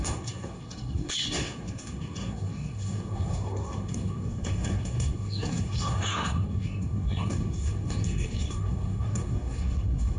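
Aviary birds flapping their wings and giving scattered short chirps and calls over a steady low hum. There is a sharp loud sound about a second in.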